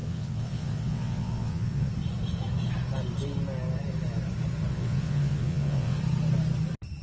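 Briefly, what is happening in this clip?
A motor vehicle engine idling steadily nearby, with people talking faintly in the background.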